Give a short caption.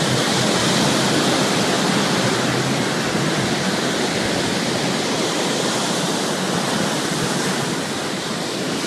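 Ocean surf breaking and washing up a sandy beach: a steady, even rushing hiss.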